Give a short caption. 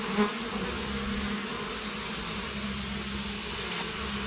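Honeybees buzzing as they fly around the entrances of wooden beehives, a steady hum.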